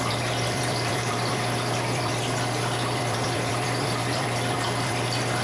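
Aquarium water circulation: a steady wash of trickling, splashing water from the tank's filter and pump, over a steady low hum.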